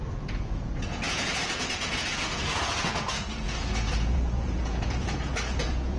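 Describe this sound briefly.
Tyre-shop workshop noise.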